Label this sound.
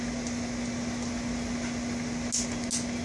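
Newton's cradle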